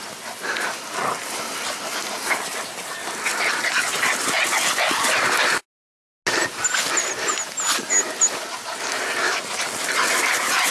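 Goldendoodle puppies whimpering and yipping, many short high cries in quick succession. The sound cuts out completely for about half a second a little past the middle.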